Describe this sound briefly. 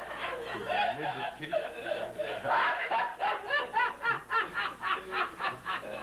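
Prolonged laughter in quick, repeated ha-ha pulses, breaking out right after a joke's punchline.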